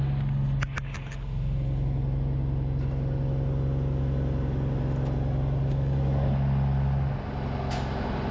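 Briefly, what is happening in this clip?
Peterbilt 389 semi-truck's diesel engine pulling away and working up through the gears.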